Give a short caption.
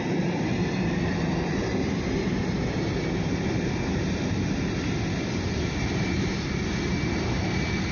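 Cessna twin-turbofan business jet landing and rolling out along the runway.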